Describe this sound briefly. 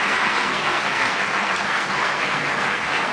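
Audience applauding.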